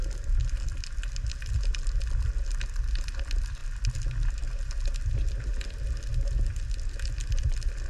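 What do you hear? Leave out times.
Underwater noise picked up by a GoPro in its waterproof housing: a steady low rumble of moving water, with many faint crackling clicks scattered through it.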